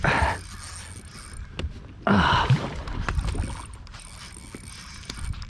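Spinning reel being cranked to wind in a hooked bass, its gears giving a steady mechanical clatter. Two short louder bursts cut in, about a third of a second in and again just after two seconds, the second the loudest.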